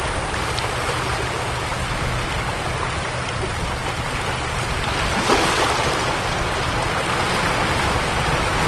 Xikou, Tamsui Dist., 新北市 - On the coast
On the coast, Sound of the waves
Zoom H2n MS+XY
New Taipei City, Tamsui District, November 2016